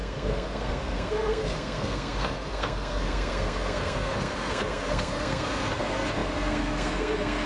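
CrossCountry Class 170 Turbostar diesel multiple unit running into a station, its underfloor diesel engines and wheels on the rails growing louder as it comes alongside.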